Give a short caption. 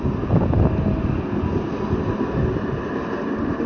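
TMK 201 tram, two cars coupled, running along its street track.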